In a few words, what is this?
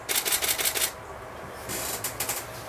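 camera shutter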